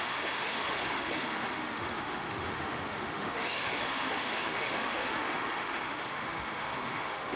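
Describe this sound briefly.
Loaded tank cars of a freight train rolling steadily past, wheels clattering over the rail joints, with a faint high wheel squeal that comes and goes.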